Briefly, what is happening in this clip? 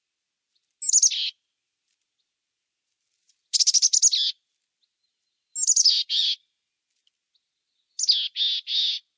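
Chickadee calling.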